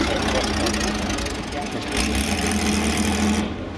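Porsche 917LH's air-cooled flat-12 running steadily at low revs, loud, then dropping away abruptly near the end.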